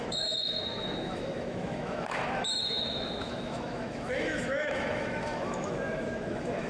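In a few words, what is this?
whistle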